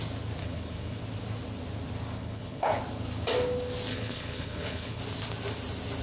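A frying pan of dried insect larvae in hot oil, sizzling faintly, with two knocks about two and a half and three and a half seconds in, the second ringing briefly as the metal pan is handled on the burner. A faint sizzle follows for a few seconds, over a steady low hum.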